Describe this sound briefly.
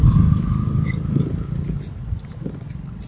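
A long-tailed macaque eating a ripe mango.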